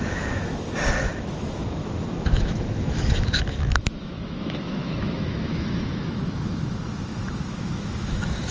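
Wind rumbling on the microphone, with a few short clicks and knocks.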